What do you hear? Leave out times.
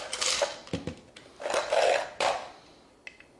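Ice cubes clattering and rattling as they are poured from a plastic tub into a BlendJet portable blender's plastic jar.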